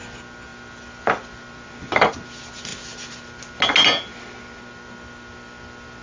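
Short knocks and clatters of wooden pieces and tools being handled and set down on a workbench during a glue-up: three clusters, the last and loudest about three and a half seconds in with a brief ring. A faint steady electrical hum runs underneath.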